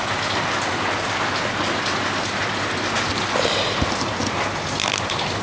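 Steady rain hiss, broken about five seconds in by a brief crackle as an arc from an arc welder strikes through a pencil's graphite lead.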